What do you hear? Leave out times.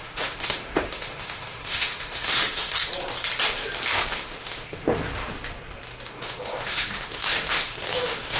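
Foil hockey card pack wrappers crinkling and tearing as the packs are opened and handled, in irregular bursts of rustling. A faint steady hum runs underneath.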